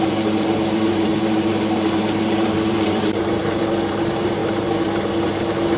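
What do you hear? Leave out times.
Tabletop wet grinder running steadily, its stone rollers grinding soaked idli rice in a steel drum with a constant motor hum.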